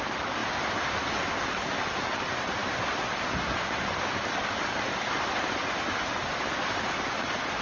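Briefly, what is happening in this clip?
Steady rain falling on palm and banana leaves, an even hiss that does not let up.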